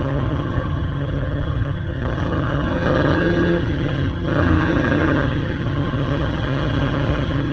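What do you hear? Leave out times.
Dirt bike engine running under load on a harescramble trail, its revs rising and falling as the throttle is worked.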